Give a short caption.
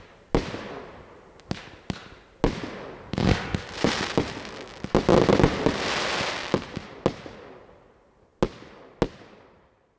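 A 76-shot fireworks cake, Original's Brutal Box, firing.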